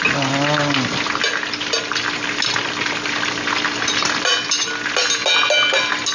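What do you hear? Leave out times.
Fish frying in oil in a skillet, a steady sizzle, with a utensil clicking and scraping against a stainless steel pot as boiled napa cabbage is tipped out into a bowl.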